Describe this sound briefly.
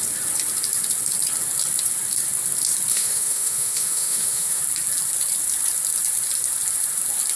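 Heavy rain pouring steadily, with thunder.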